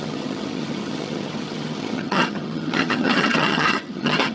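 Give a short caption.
Aluminium pressure cooker lid being set on the pot and twisted shut.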